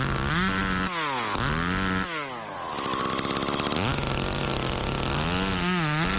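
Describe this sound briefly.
Chainsaw engine revving up and down over and over in quick rises and falls.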